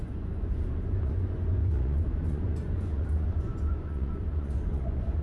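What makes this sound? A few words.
rumble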